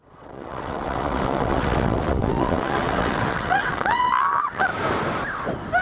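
Air rushing and buffeting the microphone during a tandem parachute descent, swelling up over the first second. From about four seconds in, a woman's high, excited shrieks come over the wind.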